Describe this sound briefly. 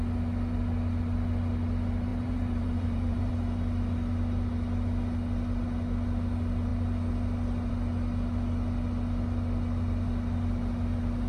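EMD GP40PH-2 diesel locomotive, its 16-cylinder two-stroke engine idling with a steady low rumble and hum while the train stands ready to depart.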